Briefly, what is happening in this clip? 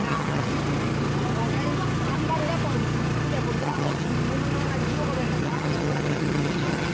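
Motorcycle engine running steadily while riding along a road, with wind rushing over the phone's microphone.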